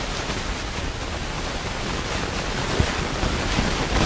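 Whiteboard eraser wiping across the board in strokes, over a steady hiss, with a light knock about three seconds in.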